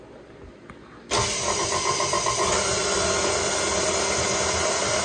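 KitchenAid Artisan stand mixer switched on about a second in, its motor then running steadily as the flat beater beats eggs and sugar in the steel bowl.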